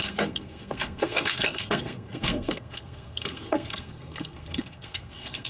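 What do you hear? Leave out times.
Socket ratchet clicking in quick runs, with clinks of metal tools, as the tight rear 14 mm starter bolt is worked loose and backed out.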